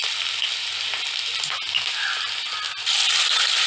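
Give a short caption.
Cabbage pakoda fritters deep-frying in hot oil, giving a steady hissing sizzle with scattered clicks and pops.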